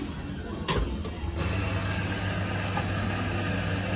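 An electric espresso grinder gives a couple of clicks, then its motor switches on about one and a half seconds in and runs steadily with a low hum and a hiss, grinding coffee into the portafilter.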